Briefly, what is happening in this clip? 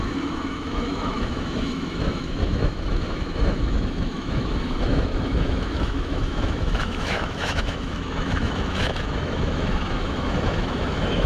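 Helicopter hovering low overhead: steady rotor and engine noise, with its downwash buffeting the microphone.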